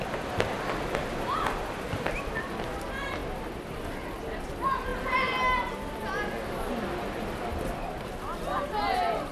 Camogli Genua, Italien - Flanieren und Leben geniessen
Spaziergang entlang der Küste, vorbei an Baren mit Musik und Menschengruppen im Gespräch. Der Duft von Meer und feinen Speisen in der Luft.
Camogli Genoa, Italy, 28 March